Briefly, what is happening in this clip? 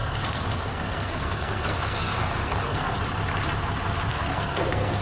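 Propane-fuelled Nissan forklift engine running as it lifts and carries a heavy load.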